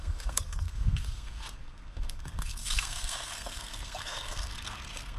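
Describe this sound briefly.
Water poured from a plastic jug into a metal pan, a steady splashing hiss, among several sharp knocks and clinks of camp gear being handled.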